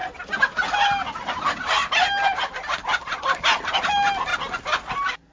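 Domestic chickens clucking in short, repeated calls about once a second, cut off suddenly near the end.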